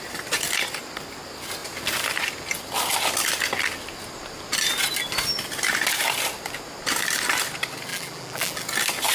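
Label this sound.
crunching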